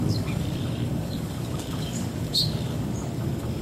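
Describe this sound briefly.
Small songbirds calling around a winter feeder: scattered high chirps and short falling call notes.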